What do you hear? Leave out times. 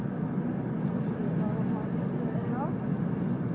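Steady road and engine noise inside a moving car's cabin.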